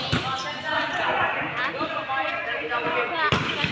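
Sharp smacks of a ball being hit and bouncing on a concrete court, two at the start and two more near the end, under the steady shouting and chatter of players and onlookers.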